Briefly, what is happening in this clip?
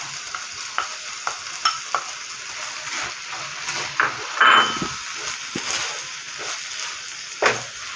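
A wooden spatula scrapes and taps a non-stick frying pan as crumbled paneer is stirred into a sizzling onion, tomato and pea masala, over a steady frying hiss.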